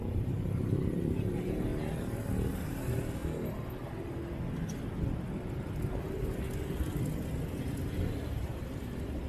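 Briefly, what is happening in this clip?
City street traffic: motorbike and car engines running and passing close by, a low rumble that swells and fades as vehicles move.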